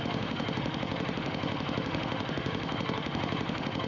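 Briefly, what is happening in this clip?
Diesel engine driving a large circular saw blade, running steadily.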